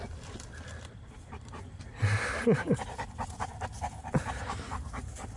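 A Cane Corso panting, open-mouthed, in quick faint breaths.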